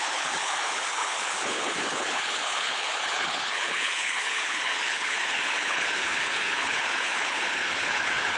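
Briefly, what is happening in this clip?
An intermodal freight train of pocket wagons carrying truck trailers and containers rolls past at speed, a loud, steady rushing of wheels on rail.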